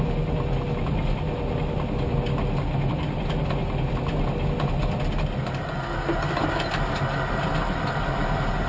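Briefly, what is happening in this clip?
Komatsu D61PXi bulldozer's diesel engine running steadily, heard from inside the cab.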